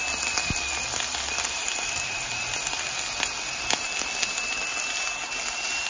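Ground turkey, onions and bell peppers sizzling in a frying pan: a steady crackling hiss, with a few faint clicks.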